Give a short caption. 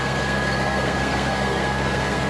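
Cabin noise of a Eurocopter AS350B Ecureuil helicopter in flight: the steady drone of the rotor and its Turbomeca Arriel turboshaft engine, with a steady high whine over it.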